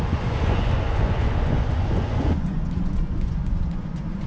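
Mercedes Sprinter 4x4 camper van driving through city traffic: a steady low engine and road hum, with a louder rushing noise on top that cuts off abruptly about two and a half seconds in.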